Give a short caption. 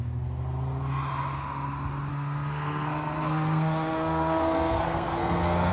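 Nissan 300ZX Twin Turbo's twin-turbo V6 accelerating hard past on track.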